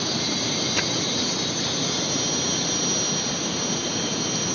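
Steady high-pitched drone of insects over a faint even hiss, with one faint tick about half a second in.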